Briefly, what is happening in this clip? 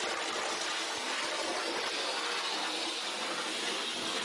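Model railway locomotive running around the track: a steady rattle of wheels over the rails and rail joints with a faint motor hum.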